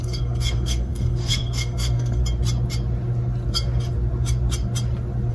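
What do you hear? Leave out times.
A kitchen knife scraping the skin of a raw pig's foot to clean it.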